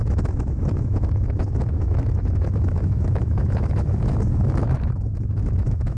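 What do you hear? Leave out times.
Loud, steady rush of freefall wind buffeting a helmet-mounted camera's microphone during a skydive.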